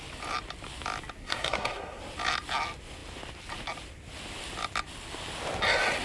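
A string of short, irregular scrapes and squeaks from handling a small ice-fishing rod and reel while a hooked fish is being played.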